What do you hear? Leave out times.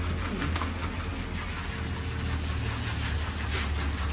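Steady engine and road rumble heard inside a moving car, a low drone under a constant hiss.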